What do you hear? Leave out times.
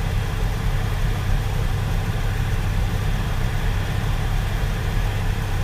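Car engine idling steadily, a low even hum heard from inside a stopped car.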